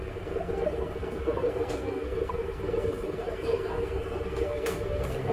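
A steady low hum under an even hiss, with a few light clicks.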